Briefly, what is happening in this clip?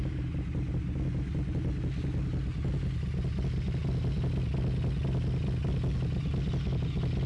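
Harley-Davidson V-Rod Night Rod's liquid-cooled Revolution V-twin idling steadily through a custom stainless 2-into-1 exhaust.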